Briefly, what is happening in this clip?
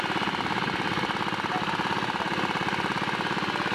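An engine running steadily with a rapid, knocking beat.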